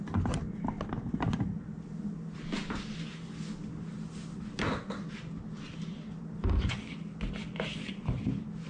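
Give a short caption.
Handling noise on a kitchen table.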